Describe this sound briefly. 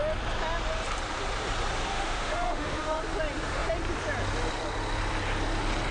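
Isuzu Grafter cage-tipper truck's diesel engine running as the truck creeps up the lane and pulls alongside, a steady low hum.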